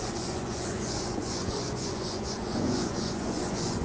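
A whiteboard eraser rubbing marker ink off a whiteboard: faint, quick back-and-forth wiping strokes, about three a second.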